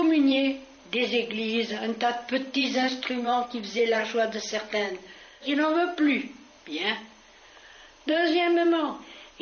à propos de mimi jrm